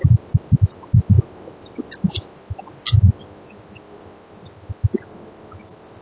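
Typing on a laptop keyboard: an uneven run of dull key thumps in the first second and a half, a few more around three seconds in, with scattered light clicks.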